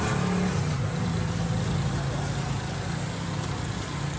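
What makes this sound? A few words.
vehicle engine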